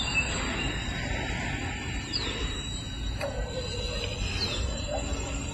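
Steady low rumble of wind on the microphone, with a bird's short, high, downward-sliding call repeating three times, about every two seconds.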